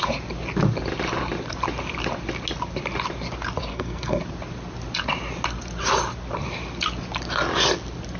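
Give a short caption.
Close-miked chewing of baked chicken, with frequent short wet smacks and clicks of the lips and mouth, and sucking sounds as sauce is licked off the fingers.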